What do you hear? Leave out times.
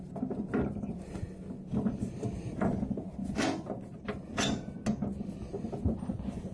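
Irregular metallic clicks, clanks and knocks of hands working the mower-deck belt and linkage under a John Deere 317 garden tractor.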